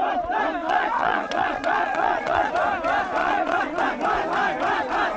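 A group of men chanting together in a quick, even rhythm, their voices rising and falling on every beat, as a celebration.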